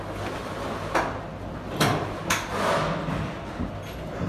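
Handling noise from a compression tester being moved about on a bare four-cylinder engine: three sharp clicks and knocks in the middle, the last followed by a short rustle.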